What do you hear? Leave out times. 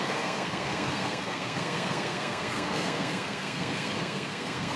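Indian Railways express passenger train passing close at speed behind an electric locomotive.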